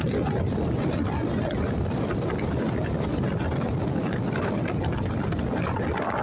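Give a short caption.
Steady wind buffeting the phone's microphone on the open deck of a ship under way, over the low rumble of the vessel and the wash of the sea along its hull.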